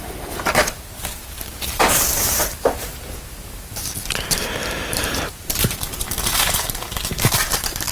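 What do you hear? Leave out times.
Foil wrapper of a 2017 Panini XR football card pack crinkling and being torn open, with the cardboard box handled, in a string of short crackles and rips.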